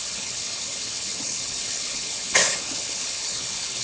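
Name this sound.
human voice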